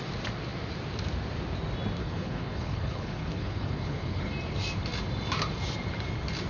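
Steady low rumble of distant city traffic, with a few faint clicks in the second half.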